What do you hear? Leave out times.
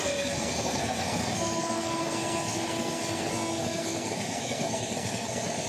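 WAP-7 electric locomotive hauling an LHB passenger rake passing at speed.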